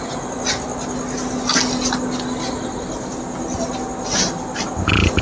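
Crickets chirping steadily in the background, with scattered rustles and light knocks of handling and a louder pair of dull thuds about four and a half seconds in.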